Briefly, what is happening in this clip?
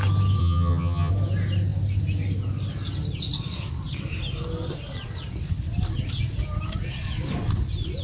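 Roast chicken being torn apart by hand and chewed: many small sharp tearing and mouth clicks, with birds calling in the background.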